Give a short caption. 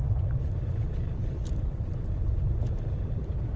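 Wind rumbling on the microphone aboard a small boat drifting at sea.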